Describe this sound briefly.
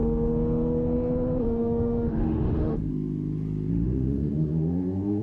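Kawasaki ZX-6R inline-four with an Austin Racing GP1R slip-on exhaust running hard at high revs while riding, the pitch stepping at several gear changes.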